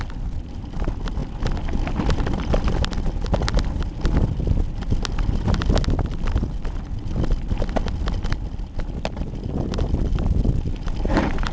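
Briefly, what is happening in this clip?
Hardtail mountain bike rattling and clattering over a rough dirt trail, picked up through a camera duct-taped to the handlebars, so every jolt comes through as a dense run of knocks over a steady low rumble of wind and tyres.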